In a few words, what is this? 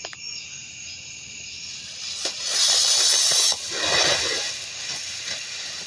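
firework fountain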